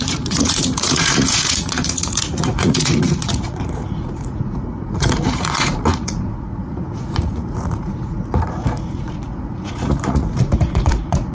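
A small plastic wrapper crinkles, then a hard plastic toy capsule ball is handled, giving scattered sharp clicks and taps and a quick run of clicks near the end.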